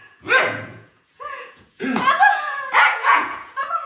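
Young German Shepherd puppy barking in a string of about five or six short, high barks at a man who is pretending to hit its owner: protective warning barks.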